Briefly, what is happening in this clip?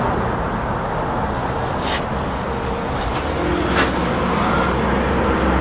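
Steady rumble of road traffic.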